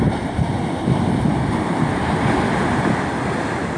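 Surf washing on the shore, with wind buffeting the microphone in an uneven low rumble.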